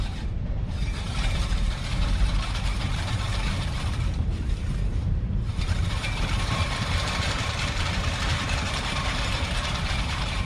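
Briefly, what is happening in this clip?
Push reel mower with freshly sharpened blades whirring as the spinning reel cuts grass, dropping out briefly a few times as the mower pauses. A steady low rumble runs underneath.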